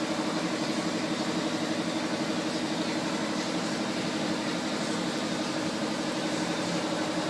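A four-wheel-drive's engine idling, a steady even drone.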